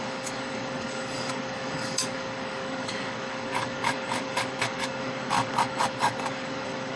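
Metal palette knife scraping over texture paste on a canvas board in a quick run of short strokes, about three a second, after a single sharp click. A faint steady hum sits underneath.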